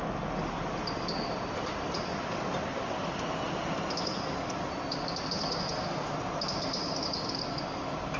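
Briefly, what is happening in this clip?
Motorised steel rolling shutter running as it rolls up: a steady mechanical noise of the motor and coiling slats, with scattered metallic clicks and rattles.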